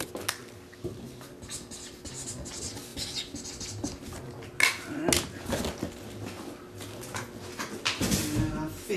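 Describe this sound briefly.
Handling of packaging.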